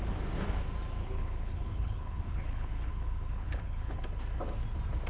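2WD Ford Ranger pickup driving slowly over a rough, rocky dirt trail: a steady low rumble of engine and tyres, with scattered sharp knocks and clicks as rocks and the body jolt, and a faint steady whine.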